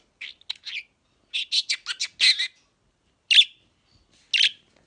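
Budgerigar chattering: short, high, scratchy chirps and warbles, a quick run of them in the first half, then two louder single calls about a second apart.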